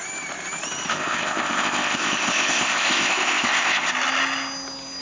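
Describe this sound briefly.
Electric motor and propeller of a small RC biplane run up to full throttle for a takeoff roll: a whine that climbs in pitch.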